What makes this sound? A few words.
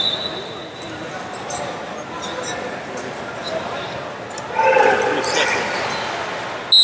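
whistle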